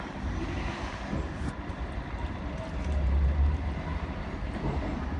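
Steady rumble of city street traffic, with a vehicle passing and swelling louder about three seconds in.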